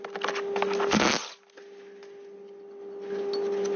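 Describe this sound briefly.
Impact driver undoing the two 18mm bolts of a Ford C-Max's front brake caliper carrier.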